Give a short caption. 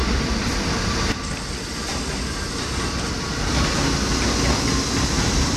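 R68/R68A subway train running along elevated tracks: a loud, steady rumble and rattle of wheels on rail.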